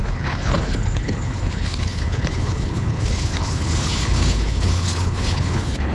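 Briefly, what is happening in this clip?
Busy street-market noise.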